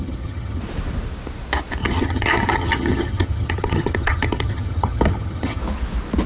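Hands handling a pair of Audio-Technica ATH-M20x headphones: scattered light plastic clicks and scratchy rubbing on the earcups and headband.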